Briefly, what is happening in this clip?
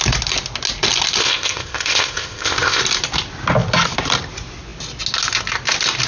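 The plastic wrapper of a football trading-card pack being crinkled and torn open, crackling in several bursts.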